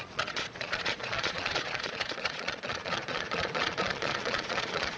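Single-cylinder hit-and-miss stationary engine catching as its flywheel is spun by hand, then running with a rapid, even clatter.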